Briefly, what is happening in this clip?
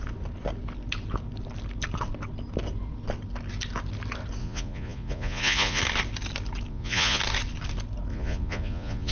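Close-miked eating.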